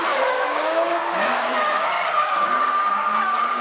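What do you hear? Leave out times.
Drift cars sliding through corners in a tandem run. The engines rev up and down constantly over the haze of screeching tyres.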